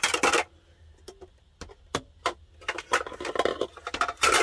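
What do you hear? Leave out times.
Nested plastic mixing bowls clattering and knocking against each other as they are pulled apart and handled.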